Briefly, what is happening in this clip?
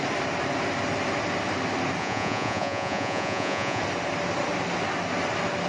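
Snack-food extrusion production line running: a loud, steady mechanical whir and hum of motors, fans and conveyors, with a few faint steady tones running through it.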